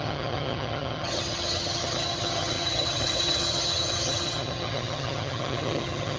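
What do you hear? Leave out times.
Freight train led by BNSF diesel locomotives creeping slowly around a curve, with a steady low engine rumble that grows as the locomotives draw near.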